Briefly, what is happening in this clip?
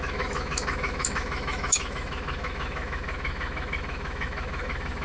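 Tractor diesel engine idling steadily, with scattered metallic clanks from the hitch.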